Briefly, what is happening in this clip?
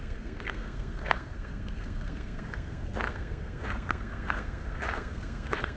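Footsteps walking on a grit path in an uneven series of short scuffs, over a steady low rumble.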